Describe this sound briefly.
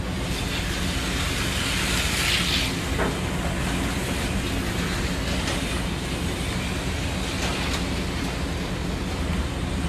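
Small electric motors of an HO-scale model train and Auto World 4 Gear slot cars running on the layout's track: a steady hum with wheels clicking over the rails, and the whir of a slot car swelling and fading as it passes, several times.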